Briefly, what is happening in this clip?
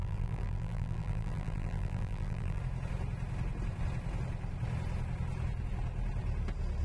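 Car driving along, a steady low rumble of engine and road noise.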